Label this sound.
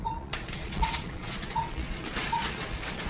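plastic sheet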